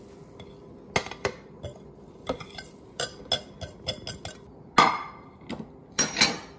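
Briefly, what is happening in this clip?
A knife tapping and scraping spices off a plate into a plastic food-processor bowl, a string of separate clicks and taps.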